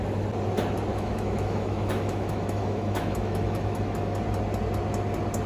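Jewelry laser welder firing pulses at two steel screws being welded: sharp, faint clicks, a few single shots at first, then from about halfway a regular run of about three to four a second. A steady hum from the machine's cooling fans runs underneath.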